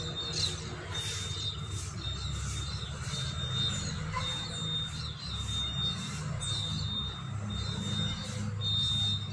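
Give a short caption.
Outdoor background sound: a steady low rumble with birds chirping on and off and a faint thin high whine.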